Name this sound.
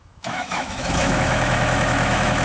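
skid steer engine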